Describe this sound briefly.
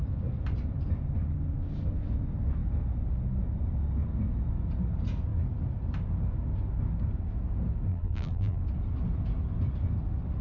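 LVS-86K tram running, heard from inside the passenger cabin: a steady low rumble of wheels on rails, with irregular sharp clicks and knocks.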